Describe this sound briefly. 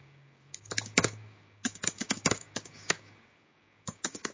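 Typing on a computer keyboard: quick runs of key clicks in three bursts with short pauses between them, as a line of text is typed.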